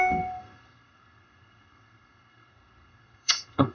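A single bright metallic ding, several ringing tones struck together and fading out within about half a second, followed by near silence.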